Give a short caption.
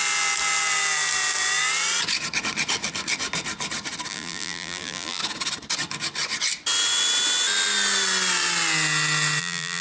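Handheld rotary tool running at high speed with a small bit pressed against rusty metal parts, a high whine whose pitch sags each time the bit bears into the metal and recovers as it eases off.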